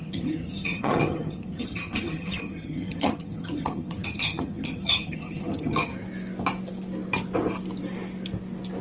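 A bowl set down on a wooden table with a loud knock about a second in, then chopsticks clicking and scraping against the inside of the bowl again and again as the last noodles are picked out.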